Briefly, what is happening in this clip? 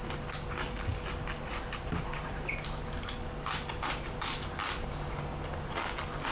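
Close-miked eating sounds: chewing and lip smacks heard as a scattering of soft, irregular clicks over a faint steady hiss.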